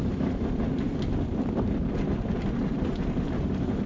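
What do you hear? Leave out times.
Rail bike rolling along old, overgrown railway track: a loud, steady rumble and rattle of its running gear on the rails.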